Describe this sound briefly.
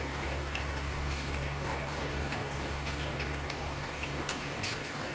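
Matar paneer curry simmering in a kadai on a gas stove: a steady low hum under an even hiss, with scattered sharp ticks and pops.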